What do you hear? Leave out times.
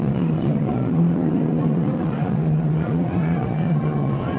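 Vehicle engines idling steadily, a low drone that wavers slightly in pitch, with indistinct voices behind it.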